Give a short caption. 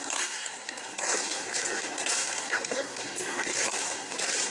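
Shorinji Kempo sparring: a run of sharp slaps and thuds as punches and kicks land on padded chest protectors, about nine hits in quick, irregular succession, some in close pairs.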